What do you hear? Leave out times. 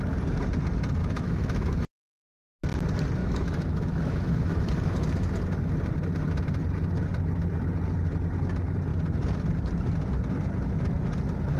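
Car driving on a dirt road, heard from inside the cabin: the engine hums steadily under the road rumble.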